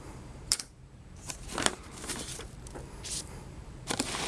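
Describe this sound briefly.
Crumpled paper packing stuffing rustled and crinkled by hand, in irregular short bursts.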